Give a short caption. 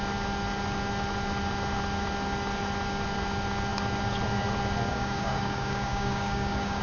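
Steady electrical hum made of several pitched tones.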